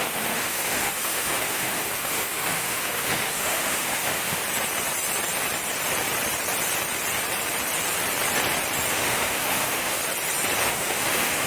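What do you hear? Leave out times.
CNC plasma cutter torch cutting steel plate: the plasma arc gives off a steady, loud hiss.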